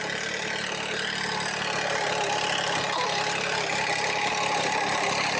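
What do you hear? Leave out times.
Massey Ferguson 1035 DI tractor's three-cylinder diesel engine running steadily at low revs as it pulls its trailer along a rough track.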